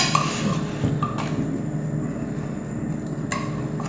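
Metal spoon scraping and clinking against a terracotta baking dish as it spreads an oily chopped garlic, onion and parsley mixture over the bottom. Sharp clinks come right at the start and about three and a half seconds in, with softer scraping between.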